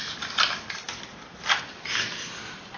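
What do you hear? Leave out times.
Soft clicks and light rustling as a lipstick case is handled and opened.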